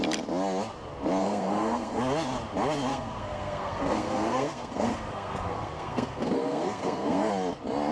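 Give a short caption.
2005 Yamaha YZ125 125cc two-stroke single-cylinder engine under hard riding, revving up and backing off over and over.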